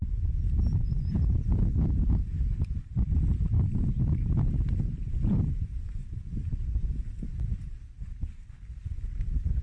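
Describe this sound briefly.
Wind buffeting an outdoor camera microphone as a loud, uneven low rumble.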